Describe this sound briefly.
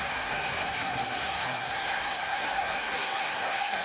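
Bombardier Talent 2 (DB class 442) electric multiple unit passing close by, with wheel-on-rail noise and a steady whine on top.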